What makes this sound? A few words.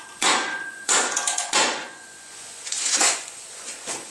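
knife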